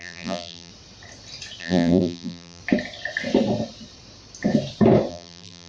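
Wooden spoon pressing and stirring fried shredded chicken in a wire-mesh strainer to squeeze out the oil: irregular scrapes and soft knocks against the mesh, with one louder knock about four and a half seconds in.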